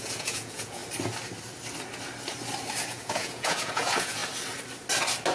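Pieces of cardstock and paper being gathered up and stacked by hand: soft rustling and sliding of paper with a few light taps, the loudest two about four and a half seconds in.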